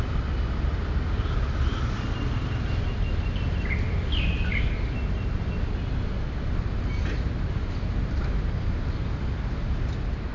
Xiuchuan St., Sanxia Dist. - In a square
In a square in front of the old house, Old people, Bird calls, Traffic Sound
Binaural recordings
Sony PCM D50 + Soundman OKM II
Sanxia District, New Taipei City, Taiwan, July 2012